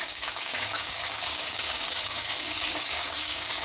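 Oil sizzling steadily as sliced aromatics and green chillies fry in a clay pot, with a spoon stirring through them and light crackling.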